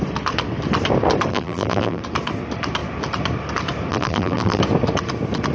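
A ridden horse's hooves clattering on a paved road at a fast gait: a quick, uneven run of sharp clip-clop strikes, several a second.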